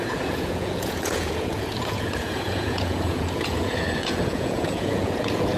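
City street ambience: a low, steady traffic hum with scattered light clicks and ticks.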